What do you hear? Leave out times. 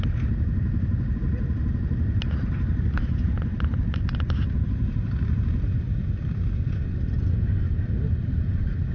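Many motorcycle engines idling together, a steady low rumble.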